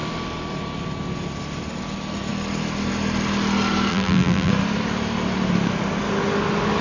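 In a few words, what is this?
jet engine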